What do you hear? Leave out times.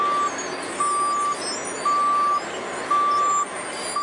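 Diesel engines of an asphalt paver and roller running steadily.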